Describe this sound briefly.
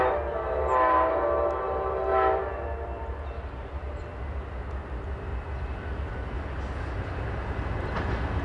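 Amtrak P42DC diesel locomotive leading an approaching passenger train, its engine rumble growing steadily louder.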